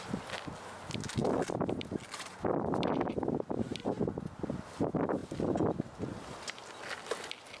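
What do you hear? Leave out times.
Rustling and knocking of a soft fabric carrying case as an electric ice auger is unpacked from it and lifted out, in irregular bursts.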